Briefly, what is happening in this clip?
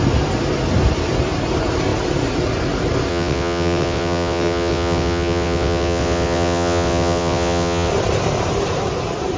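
Steady rushing roar of a busy charcoal grill with chicken grilling in wire baskets over the coals, with voices in the background.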